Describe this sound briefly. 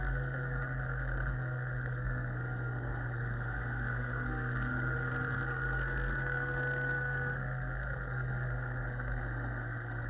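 Motorcycle engine running steadily at cruising speed, with a rushing noise from the ride underneath.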